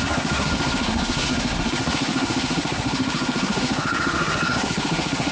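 Small boat engine running steadily with a fast, even chugging beat.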